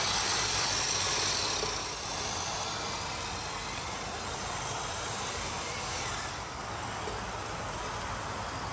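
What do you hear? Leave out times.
Motor vehicle noise.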